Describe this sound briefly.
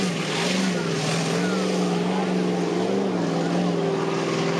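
A lifted pickup truck's engine pulling hard through a mud bog pit, its pitch rising and falling over and over as the driver works the throttle.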